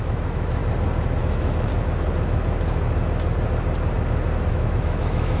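Semi truck's diesel engine idling: a steady low rumble heard inside the cab.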